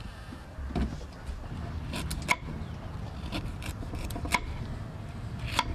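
Kitchen knife cutting a root on a wooden chopping board, with sharp knocks of the blade hitting the board about 2.5, 4.5 and 5.5 seconds in, and lighter scraping and tapping between them.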